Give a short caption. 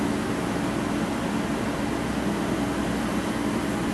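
Steady low hum over an even hiss, of the kind a fan or air conditioner makes; it stays level throughout.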